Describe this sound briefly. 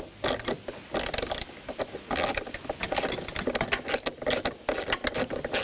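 Hand ratchet clicking in rapid runs while the bolts holding a hot tub jet pump down are undone.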